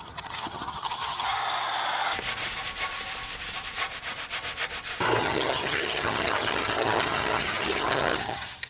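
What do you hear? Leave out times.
Car being washed: hissing water spray and rubbing, scrubbing strokes on the bodywork. The sound changes abruptly several times, as in a series of short cuts.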